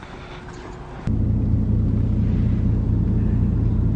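Steady engine rumble heard from inside a vehicle's cabin. It starts suddenly about a second in, after a quieter stretch.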